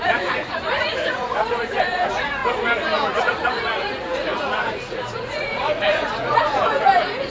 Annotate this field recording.
midnight in downtown. crowd standing in a row in front of a disco, soundmap international, social ambiences/ listen to the people - in & outdoor nearfield recordings